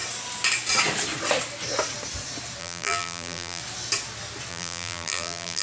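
Metal slotted spatula stirring chicken pieces in an aluminium pot, scraping and clinking against the pot at irregular intervals, about once a second.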